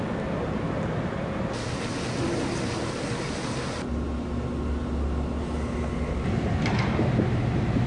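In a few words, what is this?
ambient noise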